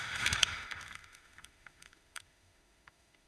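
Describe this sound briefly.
Tannerite binary explosive target detonating.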